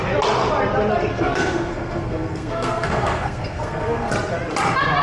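Pickleball rally: paddles hitting the hard plastic ball, about eight sharp pops at irregular spacing. Voices underneath, louder near the end.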